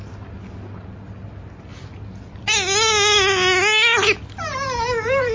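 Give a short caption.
Asian small-clawed otter making whining, wavering calls while begging for food.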